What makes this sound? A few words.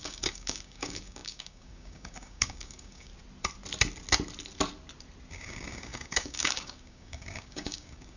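soap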